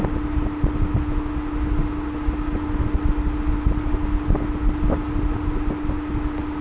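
Steady background rumble with a constant humming tone, like a fan or air moving on the microphone, dotted with irregular soft knocks.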